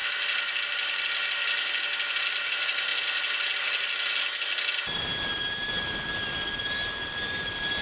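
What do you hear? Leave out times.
An oscillating belt sander runs steadily as it grinds the tip of a pine block flat.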